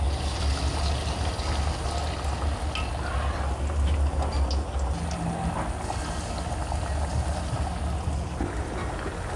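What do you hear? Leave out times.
Batter fritters deep-frying in hot oil in a wok, with steady bubbling and crackling.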